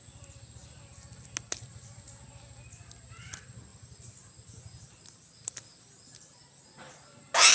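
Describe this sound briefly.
Eagle giving loud, drawn-out screaming calls while feeding on fish.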